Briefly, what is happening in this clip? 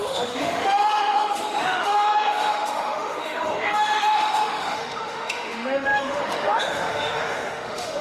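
Basketball dribbling and bouncing on a hardwood gym floor, with players and spectators calling out and talking throughout, all echoing in a large gym.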